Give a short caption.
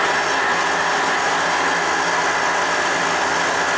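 Loud, unbroken construction machinery noise heard indoors through the building, nearly 90 dBA (against a permitted 45 dBA), a steady rushing hiss with a constant high whine over it.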